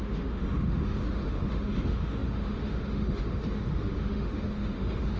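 Steady low rumble of an approaching passenger train on the station tracks, with a faint steady hum.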